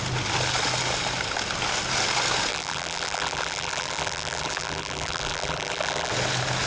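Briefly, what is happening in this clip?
Dry bagged concrete mix pouring out of a paper sack into a wooden form over rocks.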